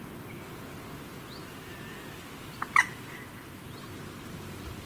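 Birds calling: a few faint chirps and one short, sharp call about three seconds in, the loudest sound, over a steady low background rumble.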